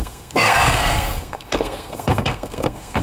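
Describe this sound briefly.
Hard plastic knocks and clicks from a loose Jeep Grand Cherokee door trim panel being handled while a trim piece is pried out with a plastic trim stick.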